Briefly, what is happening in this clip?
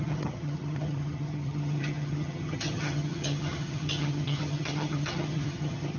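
A cooking spoon clinking and scraping against a pot as a simmering dish is stirred: irregular short clinks over a steady low hum.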